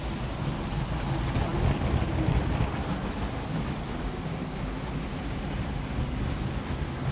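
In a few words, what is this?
toy motor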